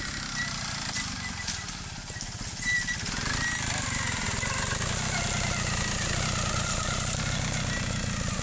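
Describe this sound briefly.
Beta trials motorcycle engine picking its way over obstacles at low revs.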